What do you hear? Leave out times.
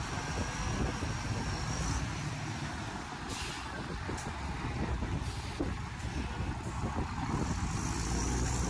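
Heavy diesel dump truck running with a steady low rumble while its hydraulic hoist tips the loaded bed.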